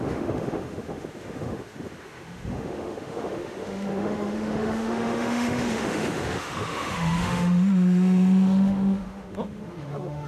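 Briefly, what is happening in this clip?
Mazda Demio rally car driven hard through a stage: the engine note climbs and drops again and again through gear changes and lifts for corners.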